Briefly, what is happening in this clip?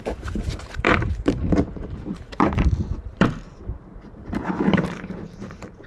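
Tarot cards being gathered and shuffled by hand: irregular rustling, riffling and sharp card clicks.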